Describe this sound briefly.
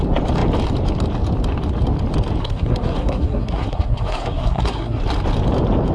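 Mountain bike descending a rough dirt track: tyre rumble and the bike's rattles and knocks over the ground, mixed with wind buffeting the action camera's microphone.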